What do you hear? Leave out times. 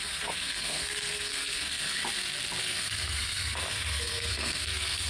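Sliced green capsicum and carrots sizzling in hot oil in a non-stick frying pan, stirred with a spatula that clicks and scrapes against the pan now and then.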